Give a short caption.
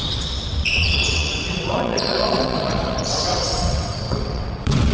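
A basketball bouncing and being dribbled on a hardwood gym floor, with many sharp thuds and sneakers squeaking in short, high-pitched chirps. Players call out and shout to each other, and it all echoes in the big hall.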